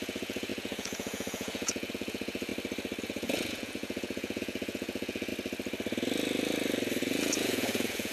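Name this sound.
motorcycle engine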